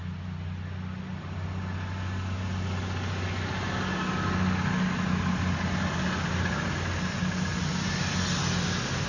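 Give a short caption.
Diesel passenger train passing close by: a steady engine drone and rushing wheel noise on the rails.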